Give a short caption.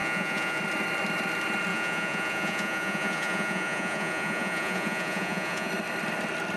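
Model train running past.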